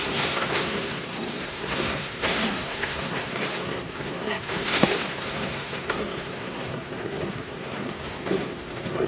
threshing machine
Stereo recording in a farm on iPhone SE with Zoom iQ5 and HandyRec. App.
Hong-Kong, threshing-machine, Rice, field-recording